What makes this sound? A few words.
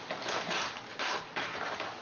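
handling noise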